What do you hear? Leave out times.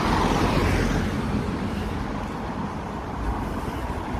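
Road traffic.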